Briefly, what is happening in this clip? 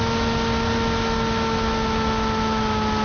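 Brushless pusher motor and propeller of a TBS Caipirinha flying wing, heard from its onboard camera: a steady buzzing whine whose pitch steps up and down a little several times as the throttle changes. Steady rushing wind noise on the camera's microphone.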